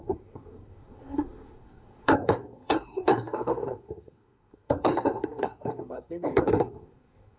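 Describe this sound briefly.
Hammer blows on the metal basket nut at the hub of a Continental top-loading washing machine. The strikes are sharp, ringing and metallic, coming in irregular groups of two to four. The nut is being knocked tight so the basket will not work loose.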